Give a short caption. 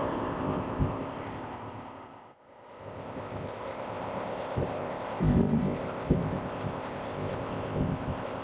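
Volvo truck's diesel engine running steadily at idle while its loader crane works, swelling louder a few times.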